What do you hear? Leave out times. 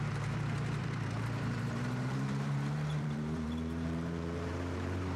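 Replica Tiger I tank's engine running as it drives across grass.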